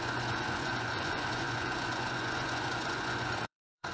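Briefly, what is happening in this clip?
Steady buzzing hum with a constant high whine, from an ultrasonic probe setup driven by a function generator and vibrating metal rods.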